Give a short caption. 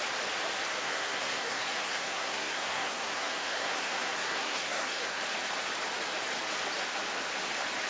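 Steady rushing noise of running water, even throughout.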